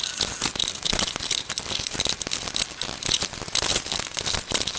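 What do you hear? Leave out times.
A metal table lamp being taken apart by hand with a screwdriver: a dense run of small clicks, scrapes and knocks as screws are turned, parts are lifted off and the base is opened.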